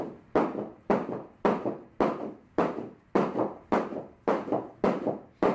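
Heavy battle rope slapping the floor in waves, both ends together, about eleven sharp slaps at a steady quick tempo of nearly two a second, stopping about five and a half seconds in.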